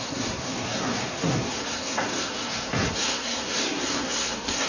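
Whiteboard duster rubbing across a whiteboard as the writing is wiped off, with a few light knocks.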